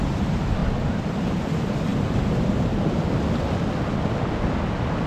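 Waves breaking on a shingle beach, mixed with steady wind noise on the microphone.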